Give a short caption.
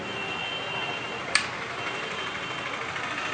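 Steel serving spoons knocking and scraping against a large aluminium cooking pot while biryani is ladled out.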